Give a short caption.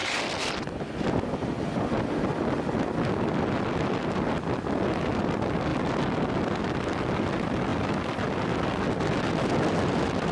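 Wind buffeting the microphone of a BMW R1100RT motorcycle under way, with its engine and road noise underneath.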